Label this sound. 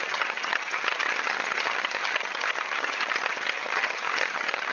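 audience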